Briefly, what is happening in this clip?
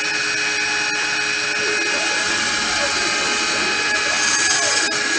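Homemade five-axis CNC router cutting XPS foam. Its axis motors whine in glides that rise and fall as the head speeds up and slows down, over a steady hiss.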